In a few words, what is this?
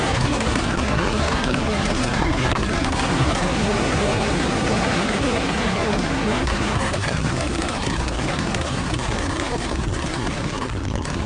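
fireworks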